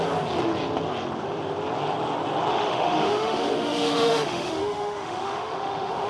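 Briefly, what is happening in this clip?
Several 305 Racesaver sprint cars' small-block V8 engines racing on a dirt oval, pitch rising and falling again and again as they run the straights and back off into the turns.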